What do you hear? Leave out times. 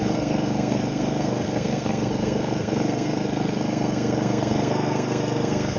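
Engine running steadily at one constant speed, a loud even drone with no rise or fall.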